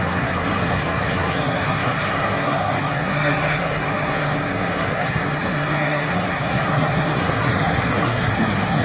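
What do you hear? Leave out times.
Diesel engine of a LiuGong crawler bulldozer running steadily while it works the ground with its blade.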